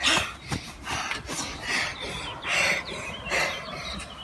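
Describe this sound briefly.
A person breathing hard and out of breath after running a race.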